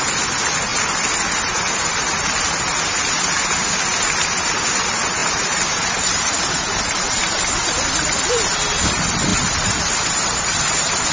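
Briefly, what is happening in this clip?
Fountain jets spraying and splashing into a shallow pool: a steady rushing of falling water.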